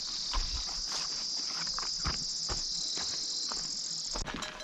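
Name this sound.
cricket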